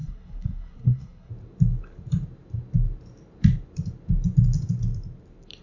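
Typing on a computer keyboard: irregular keystrokes a few per second, with one heavier stroke about three and a half seconds in.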